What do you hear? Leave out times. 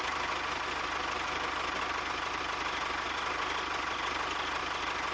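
A rooster crowing.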